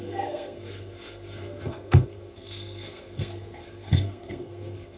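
Hand whisk beating chocolate cake batter in a glass bowl: light repeated ticks of the wires against the glass, with a few louder knocks, the loudest about two seconds in.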